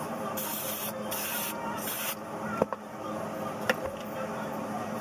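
Three short bursts of aerosol hiss as thermal styling spray is sprayed onto hair, with a few light clicks.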